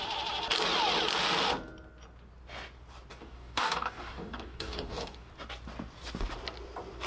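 Cordless drill-driver with a socket backing out the steering wheel's mounting bolts. The motor runs in two bursts of about a second each, then comes a series of lighter clinks and rattles of loose bolts and metal parts.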